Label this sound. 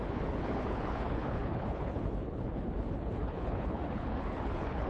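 wind noise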